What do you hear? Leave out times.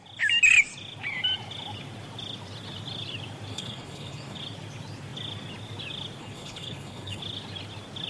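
Birds calling.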